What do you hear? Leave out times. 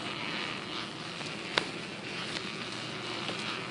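Wheels of an Odder dog pram rolling along a paved path, a steady rough noise.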